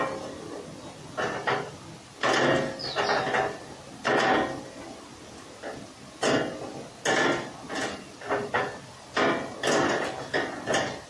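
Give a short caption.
About a dozen knocks and clatters at irregular intervals, each starting sharply and fading within a moment, the sort made by drawers, doors or objects being handled in a small room.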